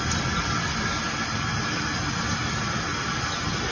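Water running steadily from a tap as a head is wetted for shaving, an even hiss.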